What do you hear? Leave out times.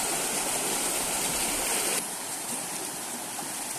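Water of a shallow, rocky stream running steadily.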